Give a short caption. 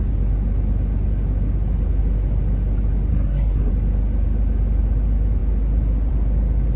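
A heavy truck's diesel engine runs steadily under a load of about 27 tonnes of brick, a continuous low drone.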